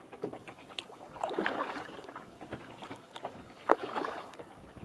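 Water slapping and splashing against the hull of a Delta 10 kayak as it is paddled, with the paddle blades dipping into the water and a sharp knock about four seconds in.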